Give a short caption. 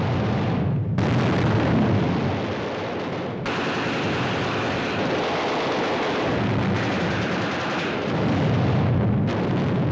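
Film battle sound of dynamite explosions and gunfire: a continuous heavy roar of blasts with rattling shots. The din changes abruptly several times.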